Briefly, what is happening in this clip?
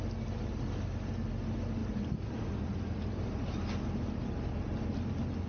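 Boat engine running steadily at cruising speed, a low even drone, with the noise of water churning past the boat.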